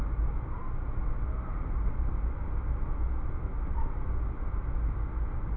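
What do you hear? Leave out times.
Steady rumble and rush of an Amtrak passenger train running at speed, heard from inside the car.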